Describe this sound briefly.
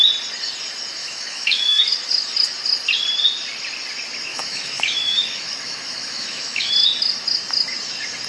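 Steady chorus of insects chirping in a continuous high pulsing trill.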